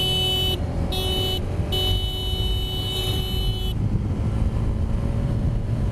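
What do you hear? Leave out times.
Vehicle horn honking in a string of blasts: a few short honks.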